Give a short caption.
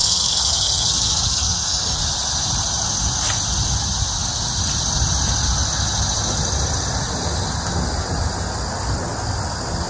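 A steady, high-pitched trill of insects, typical of crickets or katydids.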